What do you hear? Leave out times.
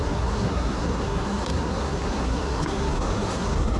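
Swarm of honey bees buzzing steadily.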